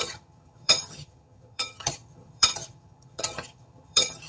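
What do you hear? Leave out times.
Metal spoon and fork tossing a chopped radish salad in a glass bowl.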